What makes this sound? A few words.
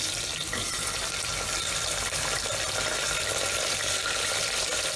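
frying onions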